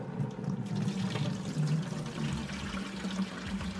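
Saltwater pouring steadily from a torn hole in a plastic fish bag into a plastic bucket, a continuous splashing trickle.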